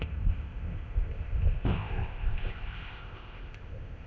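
Steady low rumble of a car's engine and road noise heard inside the cabin through a dashcam microphone. A few sharp clicks come through it, the strongest about one and a half seconds in, followed by a brief rise in noise.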